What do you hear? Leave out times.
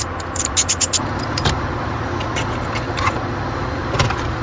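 Small 3D-printed plastic parts and screws clicking and tapping as they are handled and fitted together by hand.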